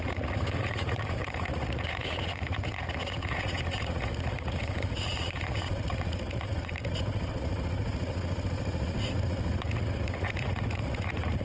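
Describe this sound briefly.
ATV engine running steadily while riding, a constant low drone with a wide rushing noise of the ride over it.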